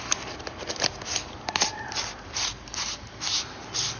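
Hands turning and handling a metal FX Airguns air-rifle pellet tin: a string of short scrapes and rubs, about two or three a second.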